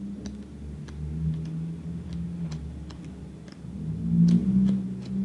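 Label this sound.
book pages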